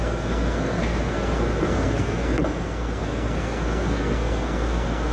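Outdoor R-410A air-conditioner condensing unit running close by: a steady low hum from the compressor under the rush of the condenser fan. One sharp click about two and a half seconds in.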